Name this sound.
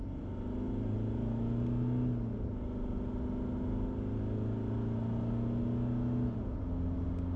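diesel engine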